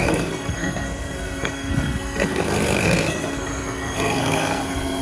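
Electric hand mixer running at a steady speed, its beaters whisking a thin cake batter in a ceramic bowl.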